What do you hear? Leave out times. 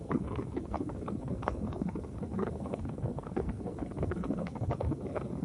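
Steady low rumbling noise with a dense, fine crackle running through it, from a continuous sleep-aid noise track.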